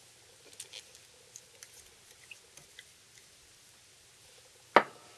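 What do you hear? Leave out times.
Small clicks and scratches of hands handling a folding knife blade and a nail polish bottle while brushing the protective coating on.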